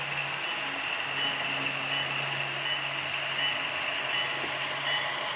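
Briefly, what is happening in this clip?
Model diesel locomotive running slowly on a layout, its onboard sound unit giving a steady low engine hum over the rolling noise of wheels on track.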